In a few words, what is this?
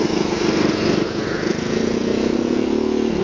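motorcycle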